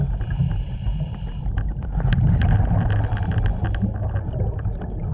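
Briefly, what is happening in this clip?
Scuba diver's breathing heard underwater.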